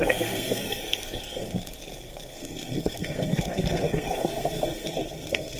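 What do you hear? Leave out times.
Scuba diver breathing through a regulator underwater.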